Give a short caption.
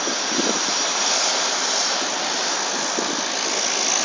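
Aircraft turbine engines running steadily, a wide rushing noise with a thin high whine over it.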